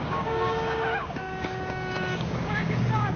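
Car horns honking in busy street traffic: one long horn blast about half a second in, then a second, lower-pitched horn held for about a second, over a constant traffic rumble that grows louder near the end.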